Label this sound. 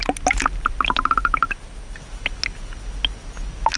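water splash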